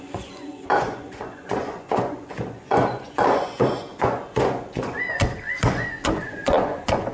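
Wooden tampers pounding shredded vegetables in a ceramic bowl and a glass bowl to bruise them for a ferment: a steady run of dull thuds, about two to three a second, from two pounders at once. A few short high chirps sound near the end.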